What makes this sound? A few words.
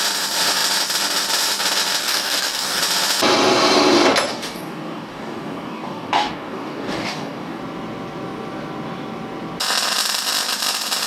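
welder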